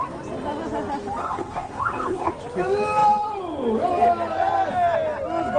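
Crowd chatter: several voices talking and calling over one another, none clearly in front.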